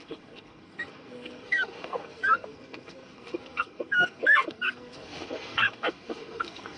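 Two-week-old puppies whimpering in short, high-pitched squeaks that slide up and down in pitch. The cries come one after another and are thickest in the middle and latter part.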